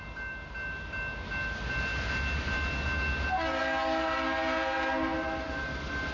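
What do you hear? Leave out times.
Diesel freight locomotive's multi-chime air horn sounding the grade-crossing signal: two long blasts, a short one and a final long one, over the low rumble of the approaching locomotive's engine. Before that, freight cars roll past with wheel clatter.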